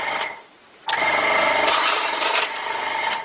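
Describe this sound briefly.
Magma Star lubrisizer driven by an electric half-horsepower motor, running one full revolution per button press.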